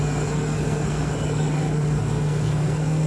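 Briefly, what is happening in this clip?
Sakpattana KM-D 4.1 rice combine harvester with a 225 hp turbocharged engine running steadily under load while cutting and threshing rice: a constant deep hum with a thin high whine that wavers slightly in pitch.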